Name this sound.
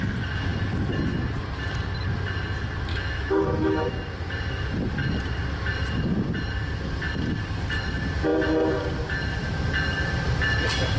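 train horn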